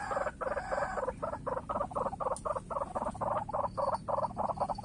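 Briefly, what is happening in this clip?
White-breasted waterhens calling.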